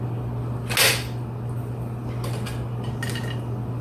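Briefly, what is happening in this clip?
Metal tongs clinking against an air fryer's wire basket and a ceramic plate as cooked ribs are lifted out: a handful of separate sharp clicks.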